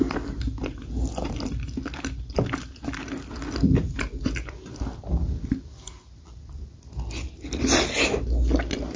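Close-miked mouth sounds of a man chewing lasagna: a string of small clicks and smacks. It dips quieter around six seconds in, then a louder spell of chewing comes about eight seconds in.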